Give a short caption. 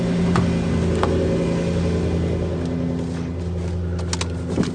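Toyota Celsior's 4.3-litre V8 idling steadily on a cold start, breathing through a straight-through mid-pipe exhaust. A few light clicks and knocks sound over it.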